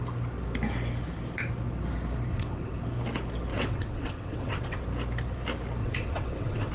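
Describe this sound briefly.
Close-miked chewing and wet mouth clicks of someone eating a mouthful of baked beans, with a few sharper clicks scattered through, over a faint steady low hum.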